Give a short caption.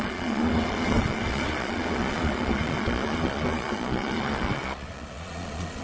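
Volvo crawler excavator's diesel engine running and hydraulics working as the bucket digs a trench.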